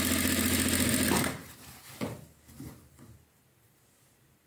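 Industrial sewing machine running a line of stitching, stopping about one and a half seconds in. A few faint handling sounds follow, then near silence.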